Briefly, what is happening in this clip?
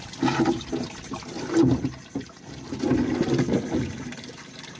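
Water sloshing and trickling around an outrigger boat's live well.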